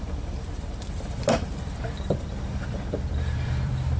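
Soap being cut and handled on a wooden wire soap cutter: one sharp click about one and a half seconds in, then a couple of lighter taps, over a steady low hum.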